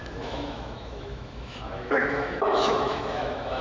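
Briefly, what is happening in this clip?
Gym weights.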